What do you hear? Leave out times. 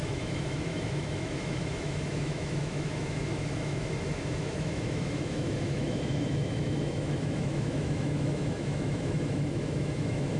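Steady cabin noise inside a Boeing 777-300ER on final approach: a loud low drone from its GE90 turbofan engines and the rushing air, with a few faint, steady high whines above it.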